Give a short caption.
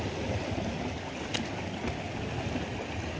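Mountain stream running over rocks: a steady rush of flowing water.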